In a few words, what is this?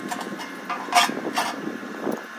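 metal parts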